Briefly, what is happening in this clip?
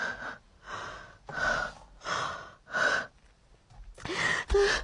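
Short, rapid gasping breaths from a frightened person, growing louder.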